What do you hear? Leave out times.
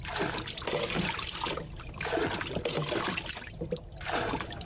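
Water being bailed by hand with a plastic scoop from a boat's fish hold and poured over the side into the river.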